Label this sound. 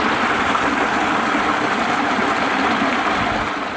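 stream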